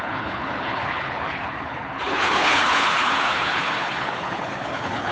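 Superman: Escape from Krypton shuttle coaster car running down the tower and along the steel track overhead: a steady rushing rumble of wheels on track. It swells to its loudest a little over two seconds in, then eases off.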